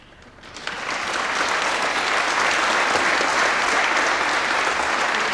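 Audience applauding, starting about a second in and holding steady.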